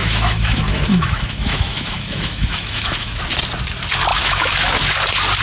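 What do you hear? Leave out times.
An Anatolian Shepherd dog walks and dabbles in a wet mud wallow.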